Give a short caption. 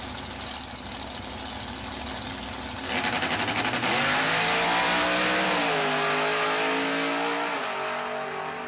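Two drag racing cars idling on the starting line.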